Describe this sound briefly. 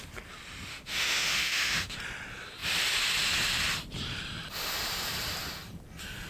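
A person blowing breath after breath into the valve of an inflatable sleeping pad.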